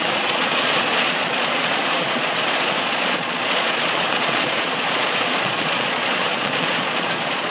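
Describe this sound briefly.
Heavy rain beating on a moving car's windshield and roof, heard from inside the cabin as a steady, dense hiss.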